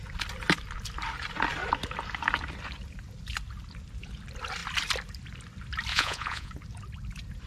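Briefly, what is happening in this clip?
Hands splashing and sloshing through shallow muddy water in irregular scoops.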